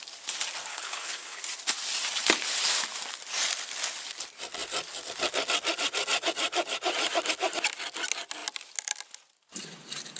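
Hand saw cutting dead wood, rasping back and forth, with one sharp crack about two and a half seconds in. Midway it settles into a fast, even run of quick strokes that breaks off just before the end.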